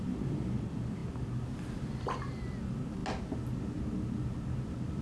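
Low, steady room hum with two sharp clicks about a second apart, a little before and after the middle.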